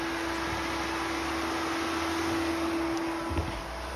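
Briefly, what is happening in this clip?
Land Rover Defender crawling slowly over a rocky track, its engine running with a steady hum and its tyres crunching over stones, growing louder as it draws near.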